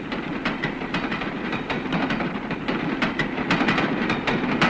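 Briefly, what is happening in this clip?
A moving train: wheels clattering over the rails with a steady rattle and rumble.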